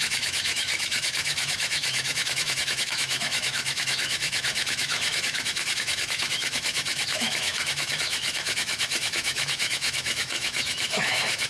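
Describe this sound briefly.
Hand drill friction fire: a wooden spindle is spun back and forth between the palms, its tip grinding into a wooden hearth board.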